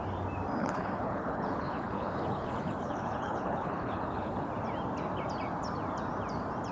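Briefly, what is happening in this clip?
Small birds chirping and trilling in many short, quick calls over a steady low background rush.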